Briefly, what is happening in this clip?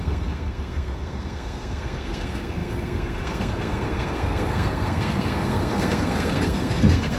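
Heavy semi-trucks and road traffic passing: a diesel rumble with rattling trailers.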